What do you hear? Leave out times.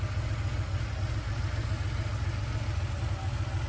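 1986 Porsche 911 Carrera's air-cooled 3.2-litre flat-six idling steadily after a cold start, heard over the open engine lid.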